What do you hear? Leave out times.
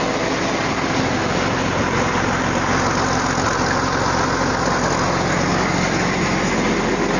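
The engine of a 1950s Koehring crane running steadily at a constant speed.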